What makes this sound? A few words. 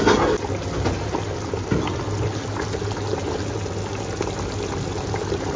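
simmering curry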